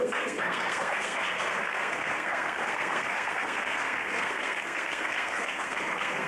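A roomful of guests applauding: dense, steady clapping.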